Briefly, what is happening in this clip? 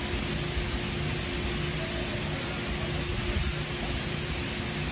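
Umbrella fountain's curtain of water pouring from the rim of a large canopy onto wet stone paving: a steady, even rushing splash, with a faint steady hum underneath.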